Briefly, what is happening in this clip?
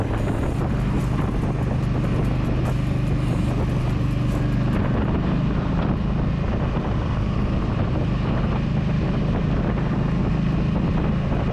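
Yamaha V Star 1300 Deluxe's V-twin engine running under way while riding, its engine note shifting a few times, with wind buffeting the microphone.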